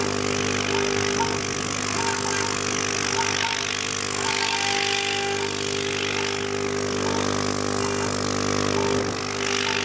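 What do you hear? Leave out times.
Spindle of a 6040 CNC router running at speed: a steady whine made of several held tones.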